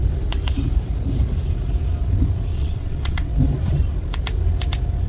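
Sharp clicks of the Wuben L1 flashlight's side switch being pressed, a few single presses and quick double clicks, over a low room hum.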